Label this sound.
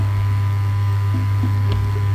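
hum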